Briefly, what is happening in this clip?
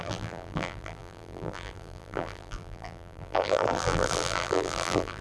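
Two sharp knocks of jars and lids being handled on a workbench, with a few lighter clicks after them.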